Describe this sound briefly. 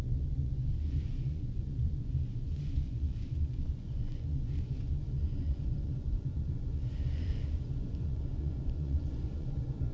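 A steady low rumbling drone, with a few faint soft noises higher up over it.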